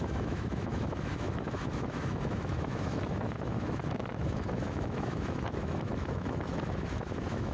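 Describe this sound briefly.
Steady wind rush and road noise from a moving vehicle, with wind buffeting the microphone.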